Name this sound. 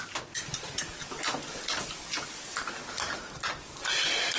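clock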